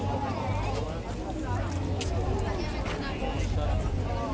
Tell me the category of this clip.
Soundscapes > Urban